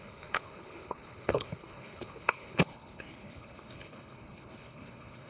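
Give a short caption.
Crickets chirring steadily in one high, even tone, with a handful of sharp clicks from metal chopsticks against a grill pan and tableware.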